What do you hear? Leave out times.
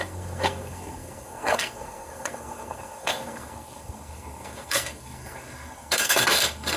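Metal spoon and perforated skimmer scraping and tapping in a coated cooking pot as partly cooked rice is heaped into a mound in the centre to steam.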